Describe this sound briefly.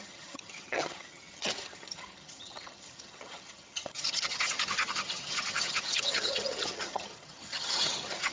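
Knife cutting through raw camel meat and fat: a few separate sharp knocks and ticks.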